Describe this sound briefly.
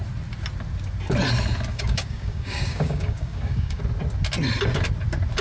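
Folded fat-tire e-bike being heaved into an RV's carpeted storage bay: scattered metal clunks and rattles of the frame, chain and parts.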